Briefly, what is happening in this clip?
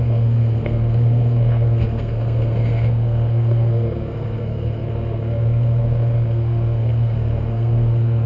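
Jeep engine running with a steady low drone while driving slowly over a rocky dirt off-road trail, easing off briefly a few times, with light clicks and rattles from rocks under the tyres.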